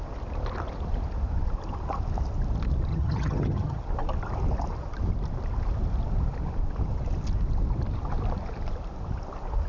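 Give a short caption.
Wind buffeting the microphone in a loud, uneven rumble, with irregular splashing of river water.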